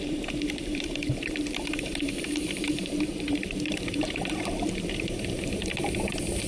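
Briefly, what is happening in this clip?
Underwater ambience picked up by a submerged camera.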